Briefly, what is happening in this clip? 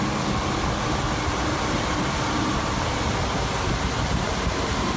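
2000 Regal 2760 Commodore cruiser's engine running steadily at speed.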